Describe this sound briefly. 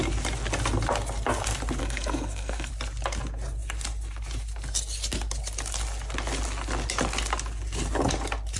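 Blocks of dyed gym chalk being snapped and crumbled by hand.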